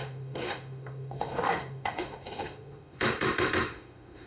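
Soaked pumpkin seeds tipped from a bowl into a Vitamix blender jar, with soft rustling and scraping. About three seconds in comes a quick run of about five sharp knocks as the bowl is tapped against the jar to shake out the last seeds.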